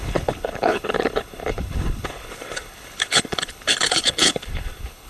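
Ice axe and climbing gear scraping and knocking on snowy rock, in irregular scrapes and clicks, with a burst of sharp clicks about three to four seconds in.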